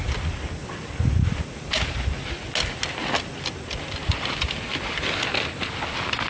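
Camping gear being handled in an orange stuff sack: two sharp clicks about one and a half and two and a half seconds in, then fabric rustling as the bag is lifted and moved near the end.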